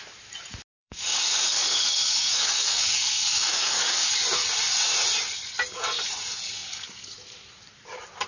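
Food sizzling in a hot pan as it is stirred with a metal ladle, starting loud about half a second in and dying down over the following few seconds, with a few light knocks near the end.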